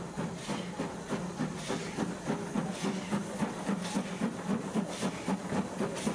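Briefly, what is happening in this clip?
Steam locomotive working under load: a rhythmic chuffing of exhaust beats with steam hiss.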